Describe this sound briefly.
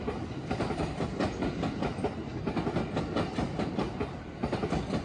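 A long express electric train running through the station tracks, its wheels clicking rapidly over rail joints and points over a steady rumble.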